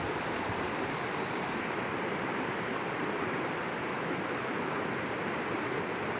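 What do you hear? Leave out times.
Fast-flowing rocky stream rushing over boulders: a steady, full rush of water.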